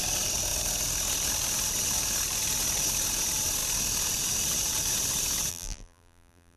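A ring of glued wooden segments, held in a steel hose clamp, pressed face-down against a sanding disc spinning on a lathe: a steady hiss of abrasive grinding wood. It cuts off suddenly about five and a half seconds in, when the ring is lifted off the disc.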